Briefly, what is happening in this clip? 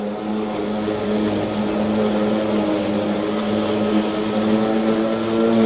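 Kobalt 80V cordless electric lawn mower running and cutting grass: a steady motor-and-blade hum with a whirring whine over the rush of cut grass, its pitch dipping briefly and recovering a few times.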